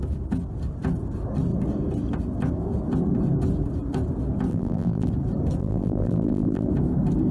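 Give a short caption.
Hand screwdriver turning a screw into a tapped hole in a steel grill lid.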